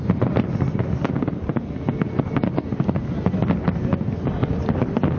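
Fireworks display going off in rapid succession: a dense, unbroken stream of bangs and crackles over a low rumble.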